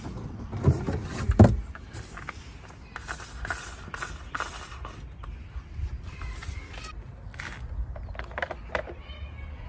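A cardboard box being opened and plastic deck pedestal parts being handled: irregular rustles, clicks and knocks, with two louder knocks between a half and one and a half seconds in, over a low steady rumble.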